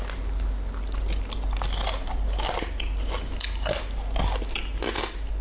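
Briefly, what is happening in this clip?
Close-miked biting and chewing of a crispy sesame-coated fried glutinous rice ball (bánh cam): crunches and mouth clicks come again and again as the crust is bitten and chewed, over a steady low hum.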